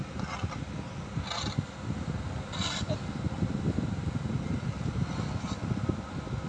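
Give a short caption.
Caterpillar asphalt paver's diesel engine running steadily as a low rumble while it lays asphalt.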